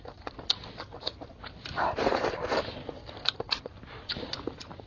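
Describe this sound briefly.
Close-miked eating of noodles.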